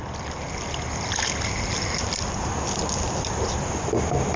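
Outdoor ambience at a lake's edge: a steady low rush of wind and lapping water. A few faint clicks, then a short louder burst of handling sounds about four seconds in.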